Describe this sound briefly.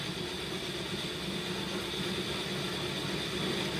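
Metal lathe running, its chuck spinning a conveyor rotator body while a carbide tool cuts the old weld out of the bore end: a steady machine hum under a higher cutting hiss.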